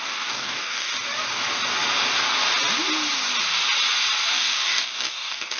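Firework ground fountain (Vulkan) spraying sparks with a steady rushing hiss that grows louder; about five seconds in, a rapid crackling sets in.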